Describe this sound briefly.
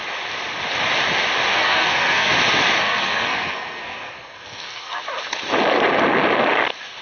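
Wind rushing over the microphone of a descending paraglider, swelling and fading.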